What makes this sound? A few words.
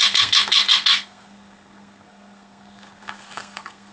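parakeet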